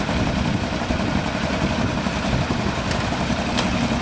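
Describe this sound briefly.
Motorcycle engines idling, among them a Yamaha FZ750 inline-four breathing through a Poison S1R aftermarket exhaust.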